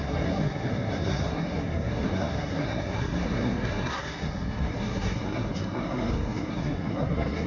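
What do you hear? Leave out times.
Freight train of covered hopper cars rolling past, its wheels rumbling and clacking over the rail joints.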